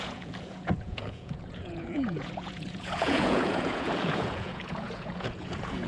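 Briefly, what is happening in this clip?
Kayak paddle strokes in the water and water rushing and lapping along an inflatable kayak's hull, with wind on the microphone.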